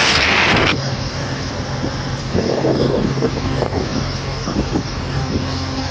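Wind buffeting the microphone at the ferry's rail, cutting off suddenly about half a second in. It leaves the ship's engines droning steadily in a low hum, with a few faint knocks.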